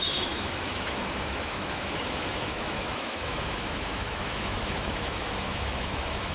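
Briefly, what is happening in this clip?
Heavy rain falling steadily on rooftops, an even hiss with no letup. A few short high-pitched tones sound over it.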